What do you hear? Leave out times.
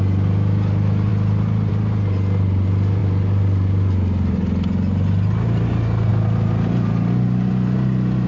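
Side-by-side UTV engine running steadily under way on a rocky dirt trail.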